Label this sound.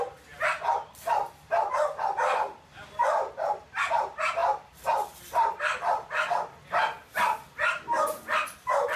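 dog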